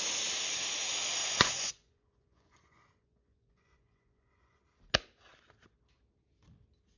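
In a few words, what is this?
air blow gun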